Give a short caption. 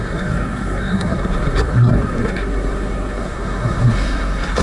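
Door and seat handling noises with a sharp click.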